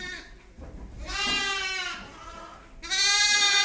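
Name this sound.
lamb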